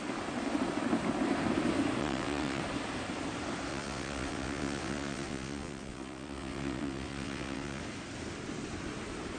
南田村, Daren Township - sound of the waves
In the circular stone shore, The weather is very hot
Zoom H2n MS +XY